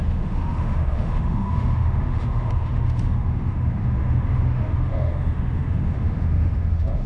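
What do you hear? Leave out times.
Cabin noise of a BMW 530d at speed: its three-litre straight-six turbodiesel running steadily, with heavy road and wind noise, and people's voices and laughter on and off over it.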